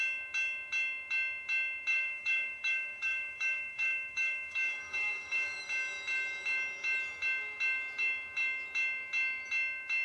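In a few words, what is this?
crossing bell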